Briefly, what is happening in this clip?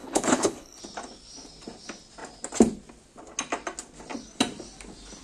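TCL TV's metal mounting brackets and plastic back knocking and clicking against a metal wall bracket as the set is lifted and hooked on. About a dozen irregular knocks.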